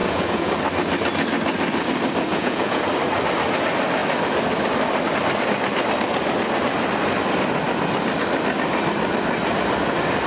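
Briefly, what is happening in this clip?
Empty covered hopper cars of a freight train rolling steadily past at close range.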